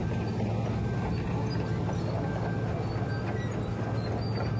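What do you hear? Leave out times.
Wirtgen W1200F cold planer's diesel engine running steadily.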